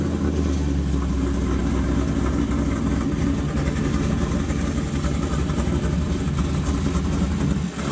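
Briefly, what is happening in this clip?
Pickup truck engine idling steadily with a low rumble.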